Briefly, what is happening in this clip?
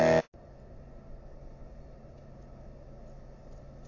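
The Great Lakes freighter James R. Barker's deep ship's horn sounding in salute.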